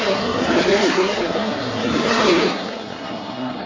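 Car engine running at high revs, its pitch sliding slowly down, with swells of rushing noise; it fades near the end.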